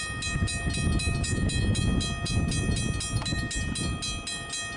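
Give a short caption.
Griswold mechanical level-crossing bells ringing continuously in rapid, even strokes: the crossing has activated to warn of an approaching train.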